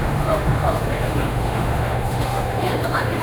Ln., Sec., Yanping N. Rd., Datong Dist., Taipei City - Traditional markets
Datong District, Taipei City, Taiwan, 4 November 2012